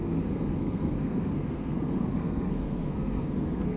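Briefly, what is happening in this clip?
Steady cabin noise of an Airbus A320 heard from a window seat during the landing.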